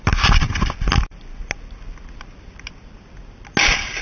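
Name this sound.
gunshot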